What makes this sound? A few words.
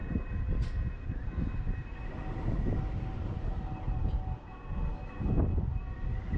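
wind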